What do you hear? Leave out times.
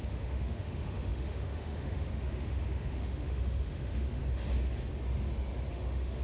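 Passenger train running at speed, heard from inside the coach through a closed window: a steady low rumble with a few faint clicks from the wheels and track.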